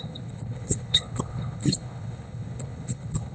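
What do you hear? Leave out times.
Fluorescent marker squeaking on a glass lightboard as words are written: many short, high-pitched, irregular squeaks.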